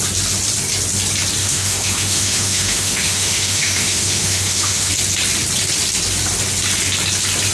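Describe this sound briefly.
Shower running: a steady hiss of spray splashing in a small shower stall, with a faint low hum underneath.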